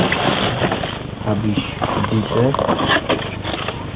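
Men talking in low voices, with rustling of handled curtain fabric at first and a few sharp clicks a little after three seconds in as a box is handled.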